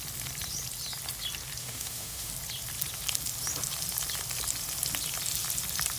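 Peanuts, roasted chickpeas, green chillies and sliced onion frying in hot oil in a kadai: a steady sizzle full of fine crackling pops.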